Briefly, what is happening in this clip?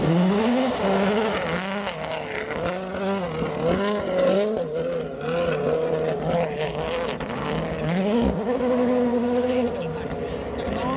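A 2017 World Rally Car's turbocharged 1.6-litre four-cylinder engine revving hard past the spectators, its pitch climbing and dropping again and again as the driver accelerates and lifts.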